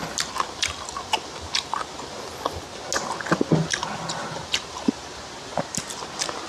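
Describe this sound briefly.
Close-miked eating: a mouthful of crispy fried pork and rice being bitten and chewed, with many sharp crunches and clicks and a few longer rustling swells.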